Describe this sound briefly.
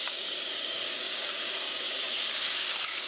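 Chopped vegetables and minced meat sizzling in a hot wok while a metal spatula scrapes and taps against the pan.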